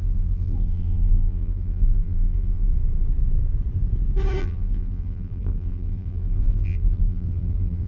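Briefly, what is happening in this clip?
Low, steady rumble of slow, congested road traffic of cars and motorbikes.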